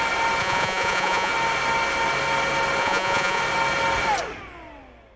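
Supermicro SYS-5015A-EHF-D525 1U Atom server's cooling fans running with a steady whine. About four seconds in, a click as the server is switched off, and the whine falls in pitch and fades as the fans spin down.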